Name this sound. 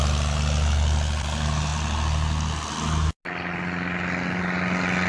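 tractor engine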